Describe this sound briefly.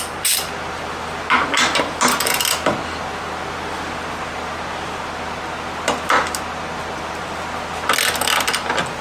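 Hand ratchet wrench with a 3/4-inch socket backing out a bolt on a boat's jack plate.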